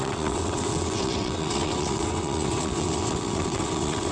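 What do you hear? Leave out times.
Honda 150 hp four-stroke outboard motor running steadily at towing speed.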